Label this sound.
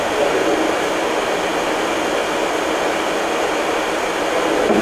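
background noise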